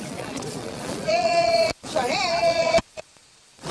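Two faint, drawn-out vocal calls, each held on one pitch for about half a second, a little over a second in and again about two seconds in.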